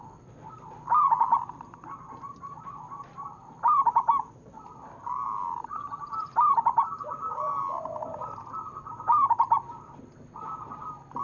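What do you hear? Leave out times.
Zebra doves (perkutut) cooing.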